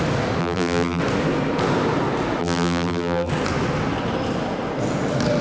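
Basketballs bouncing on a wooden gym floor and thudding off the backboard and rim, a sharp thud every second or so at an uneven pace.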